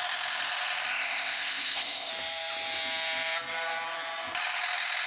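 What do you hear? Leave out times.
Bump-and-go toy cruise ship running, making a steady harsh buzzing hiss.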